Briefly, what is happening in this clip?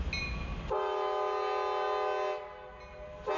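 Air horn of a leading CSX SD70MAC diesel locomotive sounding the grade-crossing signal: long, long, short, long. A bell dings steadily before the horn starts. Afterwards the two light diesel locomotives rumble past close by.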